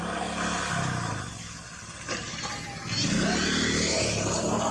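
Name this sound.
vehicle engine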